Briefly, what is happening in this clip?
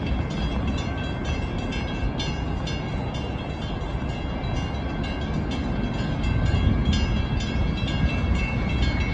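A train rumbling past, with several steady high whining tones over a deep rumble.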